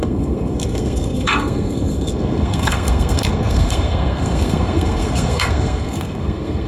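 Split wooden kindling sticks knocking and clicking as they are laid by hand into a shallow metal fire pan: a few sharp, separate clicks over a steady low background.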